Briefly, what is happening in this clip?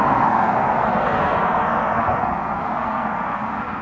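Boeing 777F's twin GE90 turbofans at taxi thrust: a steady jet roar and whine that grows louder as the freighter draws close, with slowly sweeping, phasing tones as it moves.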